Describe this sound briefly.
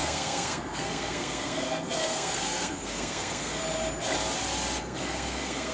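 NC-610A direct-to-garment T-shirt printer printing.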